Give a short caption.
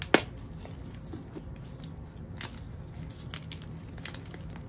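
Hands crushing and crumbling powdery dyed-and-dried blocks in a plastic tub: soft crunching and crumbling, with a handful of sharp snaps as pieces break.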